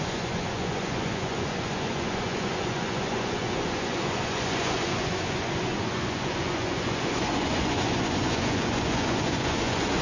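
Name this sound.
surf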